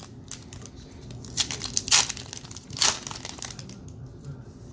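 Silver foil wrapper of a Topps baseball card pack crinkling and tearing as it is opened by hand, in a few sharp bursts of crackle between about one and a half and three seconds in.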